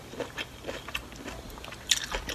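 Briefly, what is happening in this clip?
Close-miked chewing and biting of crunchy broccoli from a shrimp-and-broccoli takeout dish: irregular crunches and wet mouth clicks.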